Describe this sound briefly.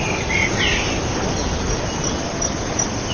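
Night jungle ambience: a steady high chorus of insects with cricket chirps in short runs, and scattered bird calls.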